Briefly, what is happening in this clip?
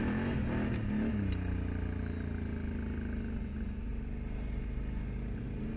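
Can-Am Outlander ATV engine running as it rides a rough gravel trail.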